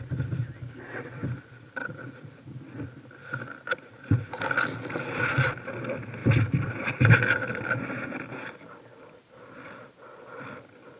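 Knocks, scrapes and rustling from a person shifting about in a burlap-covered kayak, moving from sitting to kneeling on the hull. The noise is irregular, with several sharp knocks and a busier stretch around the middle, then settles to quieter rustling near the end.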